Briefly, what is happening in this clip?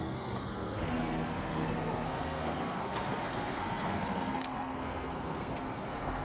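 A motor vehicle's engine running steadily, heard as a continuous rushing hum with a few light clicks.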